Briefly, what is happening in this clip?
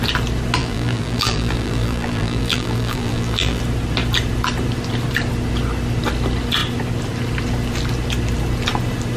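Close-miked eating sounds: chewing of sticky barbecued beef rib meat and iceberg lettuce, with wet mouth clicks and smacks scattered throughout, over a faint steady low hum.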